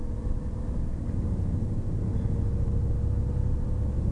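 Car driving along, heard from inside the cabin: a steady low rumble of road and engine noise with a faint steady hum above it.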